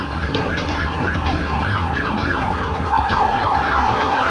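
Police car siren on yelp, a rapid series of falling wails several times a second, partly overlapping as from more than one cruiser.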